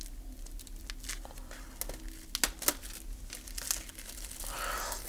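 Clear plastic shrink wrap being torn and peeled off a Blu-ray box set, crinkling with many small, irregular crackles.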